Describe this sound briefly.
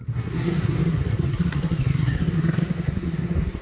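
Suzuki Raider 150 Fi single-cylinder motorcycle engine running steadily at standstill.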